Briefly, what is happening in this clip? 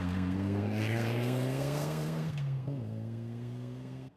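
Mitsubishi Galant VR4 rally car's turbocharged four-cylinder engine climbing in pitch under hard acceleration on gravel, growing loud with a rush of gravel and tyre noise.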